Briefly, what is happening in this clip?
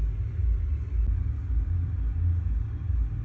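Low, uneven rumble with a faint hiss above it.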